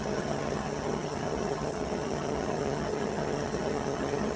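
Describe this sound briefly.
Monarch VLN-14 CNC vertical turning lathe running.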